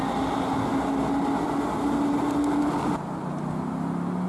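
Class 322 electric multiple unit running past at close range: a steady rumble and hum with a tone that rises slightly. About three seconds in the sound cuts suddenly to a quieter, lower steady hum.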